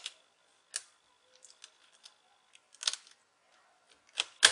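A few sharp clicks and taps of hands handling parts inside an opened laptop, around the fan, heatsink and cables. The loudest knock comes about four and a half seconds in and rings on briefly with a metallic tone.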